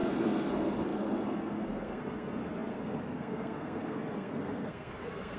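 Steady rumble of railway station noise under a large train shed, with trains standing at the platforms, slowly getting quieter.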